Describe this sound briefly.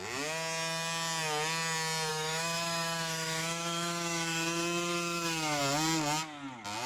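Small motorcycle engine running under load on a rough track.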